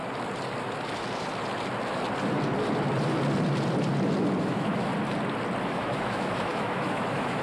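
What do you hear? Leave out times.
Heavy rain and gusting wind of a summer thunderstorm: a loud, steady rush.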